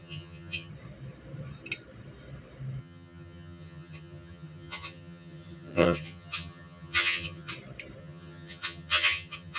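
Sharp metallic clicks and clacks of a Beretta 92FS pistol and its small parts being handled during reassembly, a few scattered at first, then a quick run of louder clicks in the second half.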